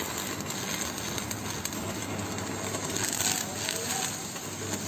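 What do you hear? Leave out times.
Stick (arc) welding on steel sheet: the electrode arc crackles and sizzles steadily over a low hum.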